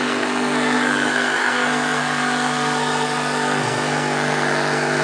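Makita DJV184 18 V cordless jigsaw running at a steady pitch as a narrow blade, on orbital setting 1, saws a tight curve through a wooden board. The motor's whine is heard over the rasp of the blade in the wood.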